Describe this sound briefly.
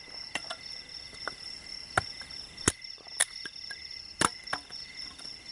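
Night-time chorus of crickets and other insects, a steady pulsing trill high in pitch.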